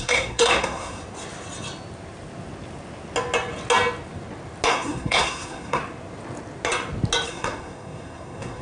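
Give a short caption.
Metal ladle clinking and scraping against a stainless steel pot as chicken masala is stirred.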